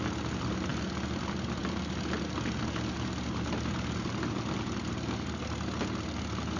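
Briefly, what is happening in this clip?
Rolls-Royce Merlin V12 aero engine running steadily on a test-stand trailer, its propeller turning.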